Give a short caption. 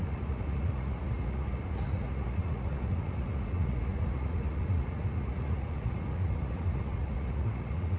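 Steady low cabin drone inside a Boeing 747-400 taxiing with its engines at idle, with a faint high steady whine over it.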